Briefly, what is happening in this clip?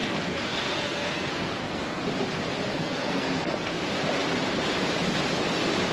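Steady rush of wind and breaking sea around a small sailboat surfing downwind at about 7 knots in a freshening wind, with wind buffeting the microphone. A few faint knocks come through the rush.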